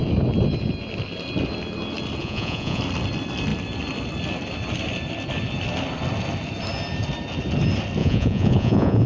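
A train moving along the station track with a heavy rumble. A high squeal of several steady tones from the wheels or brakes runs above it.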